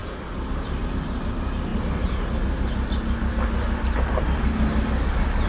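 A steady low rumble with a faint hum in it, under scattered faint, short, high bird chirps.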